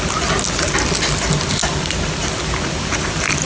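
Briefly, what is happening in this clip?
A person chewing and biting fried instant noodles and fried egg, soft and close.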